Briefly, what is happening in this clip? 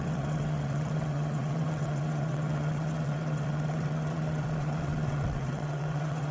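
Kolb ultralight aircraft's engine and propeller idling steadily.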